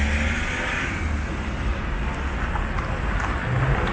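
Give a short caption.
Busy road traffic: cars and a truck driving past close by, engines running with tyre noise on the road.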